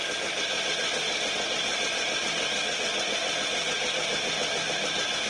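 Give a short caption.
Charcoal briquette extruder driven by a 5 hp electric motor, running steadily as it pushes out briquette logs: an even, unchanging machine drone with several high steady tones.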